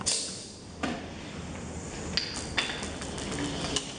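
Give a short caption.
Chain-reaction contraption of workshop objects and car parts running: a string of knocks and clatters as pieces fall and strike one another.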